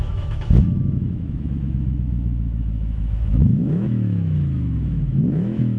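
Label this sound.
car engine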